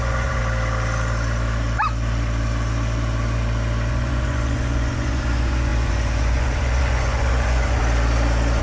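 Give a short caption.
A John Deere 1025R compact tractor's three-cylinder diesel engine running steadily while the tractor works its front loader and drives off.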